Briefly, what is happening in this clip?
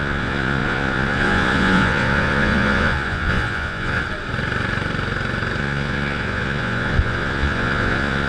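Go-kart engine running hard under the driver, its note rising repeatedly as the kart accelerates and dropping away as the throttle is lifted, over a steady rushing hiss.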